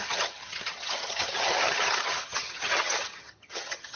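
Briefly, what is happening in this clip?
Wrapping being handled and crinkling in irregular bursts.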